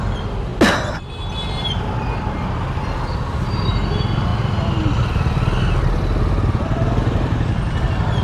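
Motorcycle engine running with street traffic around it, a steady low hum. A single sharp knock about half a second in is the loudest sound.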